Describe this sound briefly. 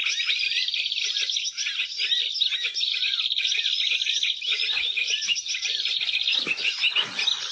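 Dense, continuous high-pitched chirping and twittering of many small birds, a flock of songbirds calling over one another without a break.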